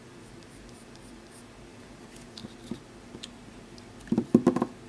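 Graphite pencil scratching faintly on paper, with a few small clicks, then a quick cluster of loud knocks about four seconds in as something is handled.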